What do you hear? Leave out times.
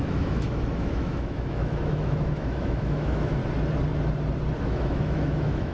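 Steady rumble of a moving commuter train heard from inside the passenger coach.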